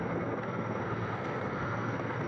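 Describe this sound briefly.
Sikorsky S-64 Air-Crane firefighting helicopter flying: steady rotor beat with a thin high turbine whine.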